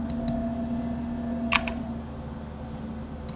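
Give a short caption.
Computer mouse and keyboard clicks.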